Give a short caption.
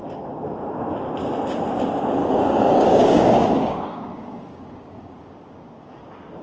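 Road traffic.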